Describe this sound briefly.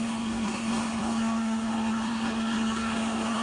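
Small engine of a walk-behind double-drum roller running steadily as it compacts graded soil, a constant-pitched drone that holds level throughout.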